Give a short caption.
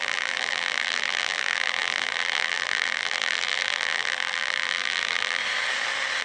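Stihl battery-powered mini chainsaw running as it cuts into a thick lilac branch, its pitch sagging and wavering as the chain works through the wood.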